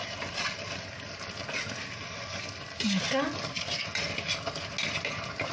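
Wooden spoon stirring pieces of meat, onion and spices frying in oil in an aluminium pot: scraping and scattered knocks of the spoon against the pot over a faint sizzle.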